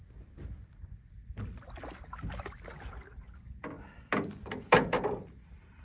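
A pike thrashing and splashing in a landing net at the side of a small boat, with water splashing and knocking against the boat; the loudest splashes and knocks come about three and a half to five and a half seconds in.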